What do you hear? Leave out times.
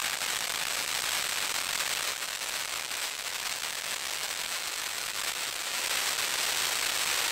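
Ground firework fountain spraying sparks: a dense rushing hiss, shot through with many small pops.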